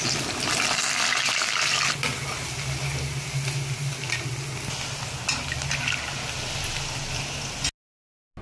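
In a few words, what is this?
frying oil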